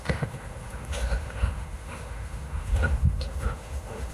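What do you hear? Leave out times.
German Shepherd dog playing with a rubber ball, making short whimpering sounds mixed with sharp knocks of paws and mouth against the ball.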